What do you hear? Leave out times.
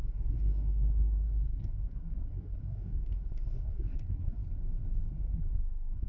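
Car driving slowly, a steady low rumble of engine and road noise.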